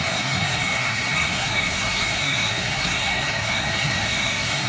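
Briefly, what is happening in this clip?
Jet engine of a jet-powered Chevy drag truck running steadily with a high turbine whine.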